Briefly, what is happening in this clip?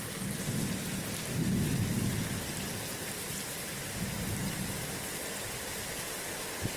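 Gusty cyclone wind buffeting the microphone.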